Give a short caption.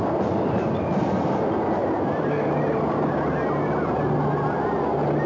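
Steady rumble and clatter of a heavy vehicle on a war-film soundtrack.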